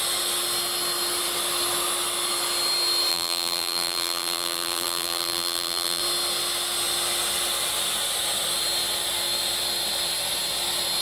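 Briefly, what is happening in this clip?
CNC router spindle running with a steady high whine while its bit mills a moulding profile into an MDF board, with dust extraction drawing through the hose on the dust shoe. The level swells slightly a few times but never stops.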